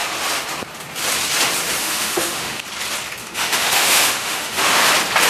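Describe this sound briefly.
Thin clear plastic film crinkling and rustling as it is pulled and peeled off a vacuum-packed memory foam mattress, in repeated surges.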